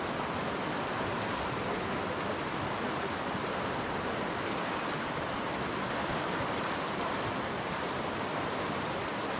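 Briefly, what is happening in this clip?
Fast-flowing river rushing steadily over a shallow, rocky bank: a constant, even wash of water.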